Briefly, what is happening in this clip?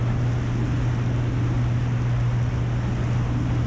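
Piper Turbo Saratoga's turbocharged six-cylinder engine and propeller running steadily in cruise flight. It is a loud, unbroken deep hum under a wide rush of air noise.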